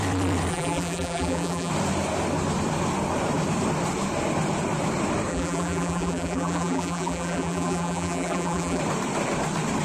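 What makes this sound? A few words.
passing train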